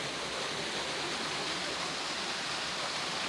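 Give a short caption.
Flowing creek water, a steady rushing hiss that grows slightly louder as it goes on.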